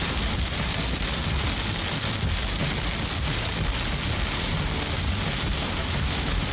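Heavy rain pelting a car's windshield and roof, heard from inside the moving car, a dense steady patter with a strong low rumble underneath.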